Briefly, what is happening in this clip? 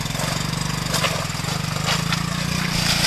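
Small motorcycle engine ridden in low gear.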